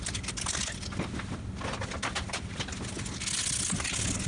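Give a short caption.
Hands working on a kids' mountain bike's rear V-brake and cable: scattered small metal clicks and rattles.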